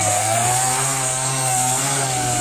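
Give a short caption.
A small engine running steadily, its pitch wavering slightly up and down.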